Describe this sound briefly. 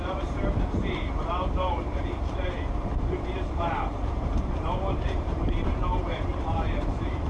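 A man's voice speaking at a distance, hard to make out under a steady low rumble from wind and the ship's machinery on an open deck at sea.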